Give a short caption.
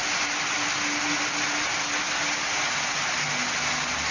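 Hailstorm with heavy rain pelting a paved yard and strong wind: a loud, steady, dense rushing noise.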